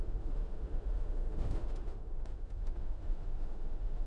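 Motorhome engine and tyre noise heard inside the cab while driving: a steady low rumble.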